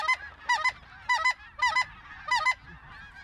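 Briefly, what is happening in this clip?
Snow geese calling: many short, high honks in quick overlapping runs.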